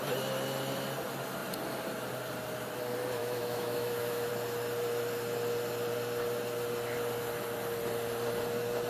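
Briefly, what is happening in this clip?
Yamaha XJ6 motorcycle's inline-four engine running at a steady cruise, with road and wind noise, heard from a helmet-mounted camera.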